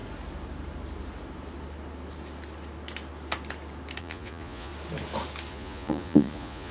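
Handling noise from a handheld camera rig being adjusted: scattered small sharp clicks in the middle, then a few louder knocks near the end, over a steady low hum.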